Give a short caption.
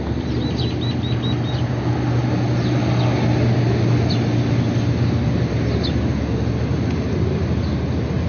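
A flock of feral pigeons.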